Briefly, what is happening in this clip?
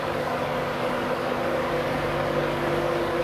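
Class 91 electric locomotive running slowly.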